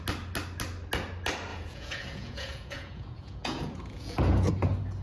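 Farrier's hammer tapping in a quick, even rhythm of about four blows a second, ending with two harder blows about one and a half seconds in. A heavy, low thump follows a little past four seconds in.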